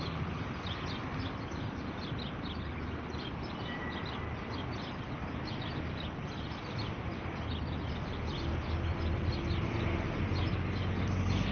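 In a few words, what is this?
outdoor ambience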